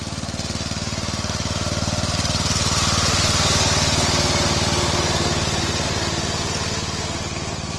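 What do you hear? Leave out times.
MTD riding lawn mower's engine running steadily as it drives through muddy water.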